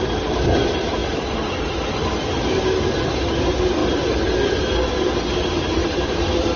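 Power sander running steadily with a constant whine, and a short knock about half a second in.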